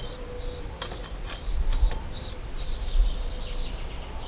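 A small bird chirping over and over, short high chirps about two a second, with a pause near the end. A single sharp click comes right at the start.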